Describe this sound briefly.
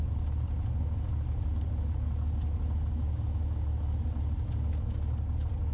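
Cessna 182T's six-cylinder Lycoming engine and propeller running steadily at low taxi power, a constant low drone heard inside the cabin.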